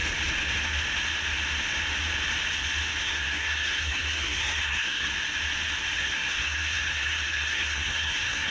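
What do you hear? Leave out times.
Motorcycle cruising at highway speed: steady wind rush buffeting the microphone, with the engine running evenly underneath.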